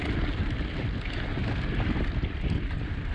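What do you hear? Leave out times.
Steady, loud wind buffeting on a handlebar-mounted camera microphone from a mountain bike ridden fast, mixed with the rumble of tyres rolling over a gravel forest road.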